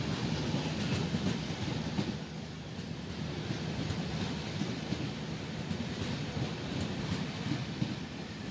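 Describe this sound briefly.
Humsafar Express passenger coaches rushing past at speed through a station, a continuous rumble with wheels clattering over the rail joints.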